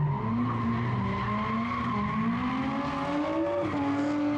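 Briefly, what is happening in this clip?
Drift cars' engines revving up and down, with tyres screeching as the cars slide; the engine pitch climbs and falls with each throttle change.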